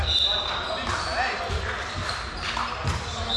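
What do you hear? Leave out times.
Indoor volleyball play: the ball being struck and bouncing at irregular moments, with short high squeaks of sports shoes on the wooden court and players calling out, all echoing in a large sports hall.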